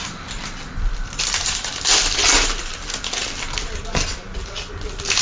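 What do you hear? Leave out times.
Foil trading-card packs (Panini Prizm basketball hobby packs) and box wrapping being torn open and crinkled by hand, in repeated irregular bursts of crackling.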